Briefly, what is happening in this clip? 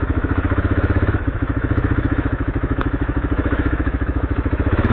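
Quad bike's single-cylinder four-stroke engine heard from the rider's seat, running at changing speed over rough grass and gravel.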